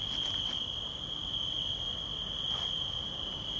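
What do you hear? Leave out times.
Crickets trilling in a steady, unbroken high-pitched chorus, with a few faint clicks.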